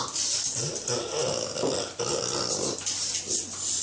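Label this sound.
dog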